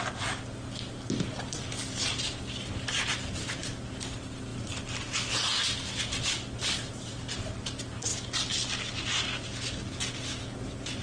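Crepe paper rustling and crinkling in short, irregular bursts as hands press and smooth it onto foam board, with a light knock about a second in. A steady low hum runs underneath.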